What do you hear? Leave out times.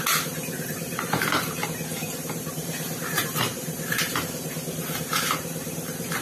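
Scattered sharp clicks and light knocks of a knife and kitchen utensils at the counter, irregular rather than a steady chopping rhythm.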